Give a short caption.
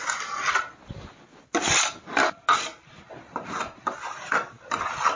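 Steel spatula scraping and smoothing gypsum plaster on a window reveal in repeated, irregular short strokes.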